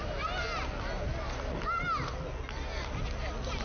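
Outdoor ambience of people in a tent camp: distant voices with several high, arching calls, the loudest about two seconds in, over a steady low rumble.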